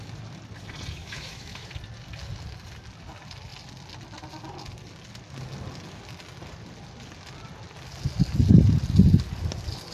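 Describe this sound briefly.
Small wood fire crackling under a wire grill.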